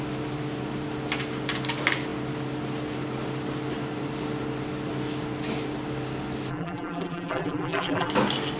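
A steady machine hum of several level tones runs throughout. From about 7.5 seconds in come a run of light clicks and knocks as the compression gauge is taken out of the spark-plug hole.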